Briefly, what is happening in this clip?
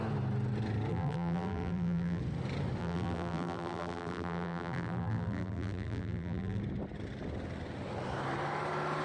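Off-road 4x4 engine running steadily under load.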